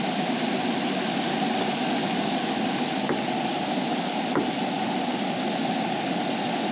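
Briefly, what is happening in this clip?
Potato fries sizzling steadily in hot oil in a frying pan, with a handful of sharp knife knocks on a wooden cutting board as vegetables are chopped.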